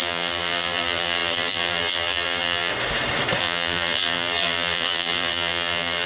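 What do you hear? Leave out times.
LEGO bricks clicking as small plastic pieces are pressed together and tapped down on a wooden table: scattered, irregular clicks.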